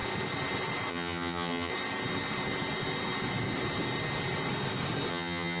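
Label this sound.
lathe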